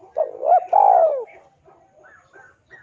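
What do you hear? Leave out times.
Male spotted dove cooing.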